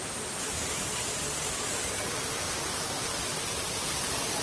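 Man-made waterfall pouring down a rock face into a pool: a steady, even rush of falling water.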